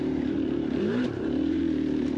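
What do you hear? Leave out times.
KTM 500 EXC dirt bike's single-cylinder four-stroke engine running under throttle, the revs rising and falling repeatedly.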